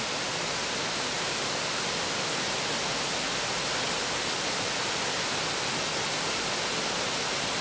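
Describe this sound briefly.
Waterfall: a steady, even rush of white water pouring over a rock ledge.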